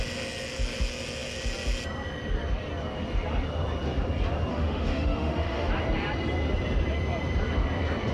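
Busy outdoor fairground ambience: a crowd's chatter over a steady mechanical hum and low thudding. A hiss in the mix drops away about two seconds in.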